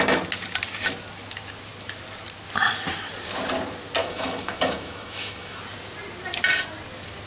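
Scattered light clicks and clinks of metal-tipped cooking chopsticks against grilled king crab shell and a plate as the crab legs are set in place, some with a brief ring, over a low steady hum.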